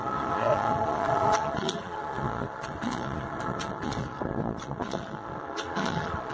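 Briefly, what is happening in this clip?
Small gas engine of a large-scale RC buggy being pull-started and not staying running.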